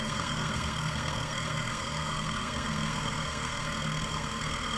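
A Cessna Skyhawk's propeller engine running steadily at low power as the plane taxis slowly onto the runway.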